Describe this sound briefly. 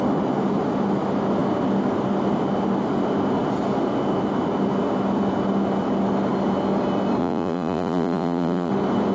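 Shinkansen train at a station platform: a steady rumble with a constant low hum.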